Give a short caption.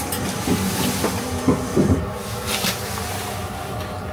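Vario LF tram's doors working at a stop.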